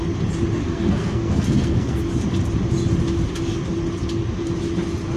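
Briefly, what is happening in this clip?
Cabin noise inside an Auckland AM-class electric multiple-unit train on the move: a steady low rumble from the wheels and rails under a steady electric hum.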